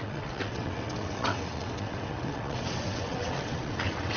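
Banana-and-egg pancake batter frying in olive oil in a skillet, a steady sizzle over a low hum. A light scrape about four seconds in as a spatula slides under the pancake to flip it.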